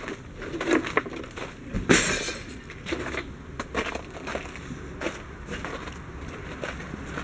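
Footsteps crunching on crusted, icy snow: irregular crackling crunches, the loudest about two seconds in.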